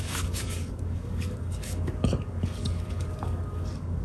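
Soft brushing strokes of a Chinese painting brush dabbing wet colour onto raw xuan paper, then a light knock about two seconds in, over a low steady hum.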